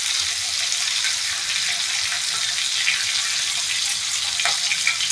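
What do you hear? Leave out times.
Hot oil sizzling steadily in a small tempering pan with dried red chillies.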